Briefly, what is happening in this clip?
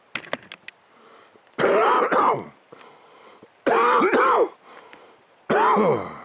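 Red deer stag roaring in the rut.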